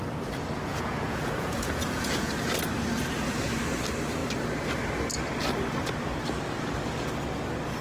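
Steady city street traffic noise, a low rumble of passing cars, with a few faint clicks in the middle.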